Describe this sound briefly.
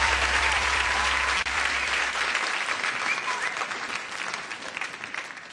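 Large studio audience applauding.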